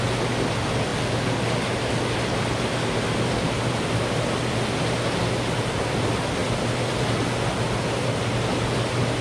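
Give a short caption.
Turbulent tailwater rushing along a concrete dam wall, churned up by the discharge of running hydroelectric generators: a steady, even rush with a low hum underneath.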